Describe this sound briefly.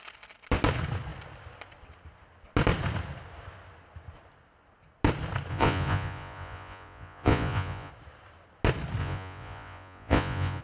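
Aerial firework shells bursting.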